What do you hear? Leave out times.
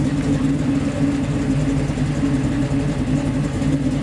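Classic American muscle car's V8 engine idling steadily with a deep, even note.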